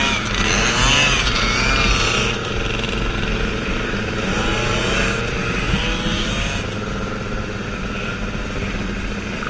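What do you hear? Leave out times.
Several small moped engines running and revving together, a dense buzz whose pitch rises and falls as throttles are worked.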